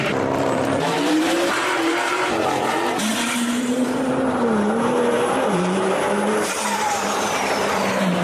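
Turbocharged 2JZ straight-six of a built MK4 Toyota Supra at full throttle on a drag pass: the engine note climbs and drops in steps through the gear changes, with a high whine above it in the middle. Near the end it settles into a steady lower note.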